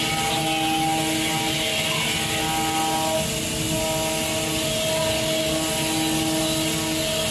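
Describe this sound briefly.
WIDIA WCE4 four-flute solid carbide endmill high-speed trochoidal milling stainless steel in a CNC machining centre.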